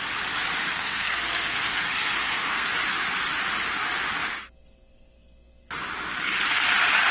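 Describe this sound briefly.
Sugar, milk and water syrup bubbling and sizzling in a nonstick frying pan as it boils down to caramel, a steady hiss.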